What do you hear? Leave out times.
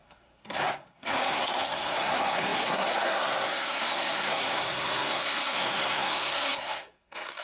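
Cordless drill spinning a spot weld cutter into a spot weld on a rusty steel floor pan. Two short bursts come first.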